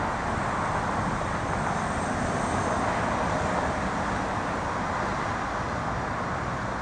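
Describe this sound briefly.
Jet engines of a Boeing 737-600 running at takeoff thrust, a steady rushing noise with a faint high whine on top, as the airliner rolls down the runway and climbs away.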